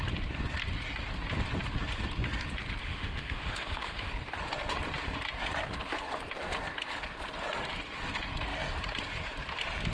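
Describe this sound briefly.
Wind buffeting the microphone of a camera riding along on a mountain bike, over the rolling noise of the tyres on the trail, with many small rattles and knocks as the bike goes over bumps.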